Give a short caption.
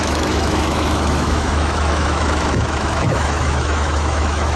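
Mercedes Actros 2545 truck's diesel engine idling: a steady low hum under a hiss.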